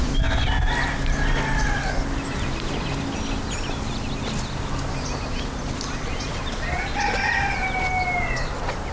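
Rooster crowing twice, each crow a drawn-out call that drops in pitch at the end, about six seconds apart, with a brief low rumble near the start.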